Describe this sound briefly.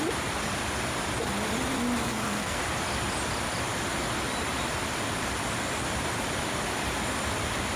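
Steady rushing of a fast-flowing river running high after a day of hard rain.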